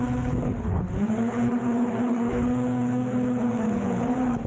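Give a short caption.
Quadcopter drone's electric motors and propellers whining close overhead, a steady multi-tone buzz.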